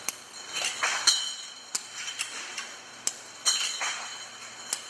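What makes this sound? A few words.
glass bottles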